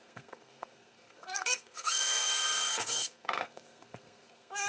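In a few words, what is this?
drill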